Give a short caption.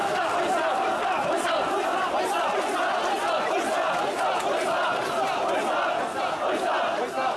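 A large group of men shouting the rhythmic running call of the Hakata Gion Yamakasa float bearers, "oisa", over a crowd.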